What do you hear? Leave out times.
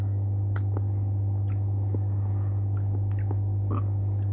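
A steady low hum throughout, with faint wet mouth sounds of a sip of lager being held and tasted, scattered small clicks and a few faint, short, high chirps.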